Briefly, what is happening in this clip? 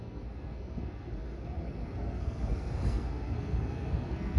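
Hanshin 5700 series electric train running in past the platform.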